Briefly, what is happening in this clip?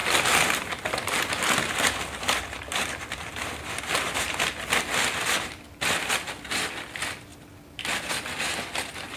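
Crumpled kraft and green packing paper rustling and crinkling inside a cardboard box as a cat paws and scrapes at it in a burying motion.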